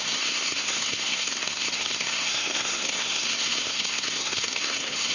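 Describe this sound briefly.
MAG (gas metal arc) welding arc crackling steadily as an automatic welder runs a circular seam weld on a steel axle.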